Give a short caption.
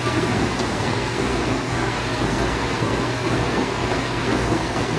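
Dishwasher running: a steady low hum under a continuous churning wash noise, with a few faint clicks now and then.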